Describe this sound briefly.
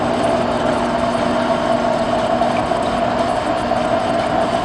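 Aquarium filter running: a steady hum with a fixed mid-pitched tone over a faint water hiss.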